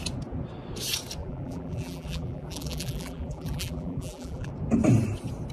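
Trading cards being picked up and slid across a playmat: several soft, short paper slides and rustles. About four and a half seconds in, a brief low throat sound, the loudest moment.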